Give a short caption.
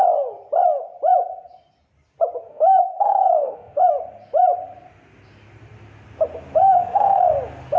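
Spotted dove (tekukur) cooing.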